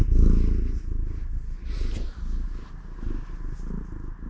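Tabby cat purring steadily while being stroked on the head, loudest in the first second when the microphone is right up against its face.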